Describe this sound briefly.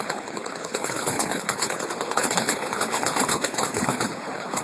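Many machine guns firing together on a firing line: a continuous, dense rattle of automatic fire, easing slightly a couple of times.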